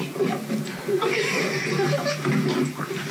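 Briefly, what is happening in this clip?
Stifled, squeaky laughter and squeals from several men trying to keep quiet.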